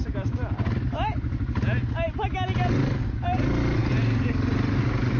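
Kymco MXU 250 quad bike's engine running with a fast, even low pulsing under the rider. A rushing noise swells over it in the second half.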